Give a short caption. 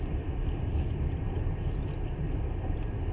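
Passenger train running at speed, heard from inside the carriage: a steady rumble of the wheels on the rails.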